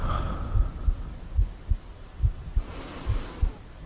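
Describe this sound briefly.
Slow, deep human breathing.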